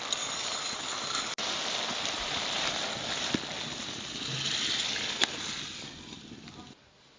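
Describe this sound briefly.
Elephant foot yam stalks sizzling as they stir-fry in a wok, with occasional clicks and scrapes of the spatula against the pan.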